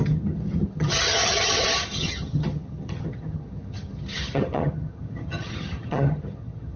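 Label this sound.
milk pitcher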